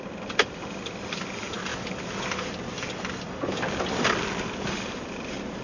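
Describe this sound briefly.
A car driving slowly, heard from inside the cabin: a steady hum of engine and tyre noise.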